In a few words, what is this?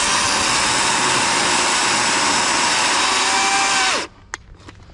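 chainsaw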